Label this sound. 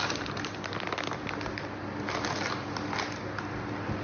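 plastic bag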